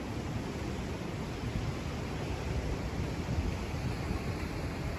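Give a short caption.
Wind buffeting the phone's microphone over the wash of surf breaking on a sandy beach.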